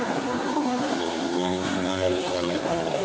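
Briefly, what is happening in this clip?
Several speedway motorcycles' 500cc single-cylinder methanol engines running hard, the pitch rising and falling as the riders rev and back off.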